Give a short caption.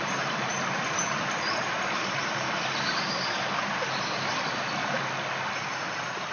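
Shallow stream babbling steadily over stones.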